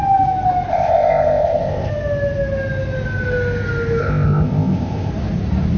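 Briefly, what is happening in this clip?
A siren winding down.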